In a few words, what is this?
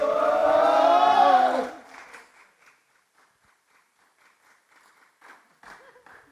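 voices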